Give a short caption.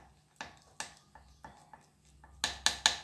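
A knife cutting down through a slab of damp multani mitti (Fuller's earth) clay.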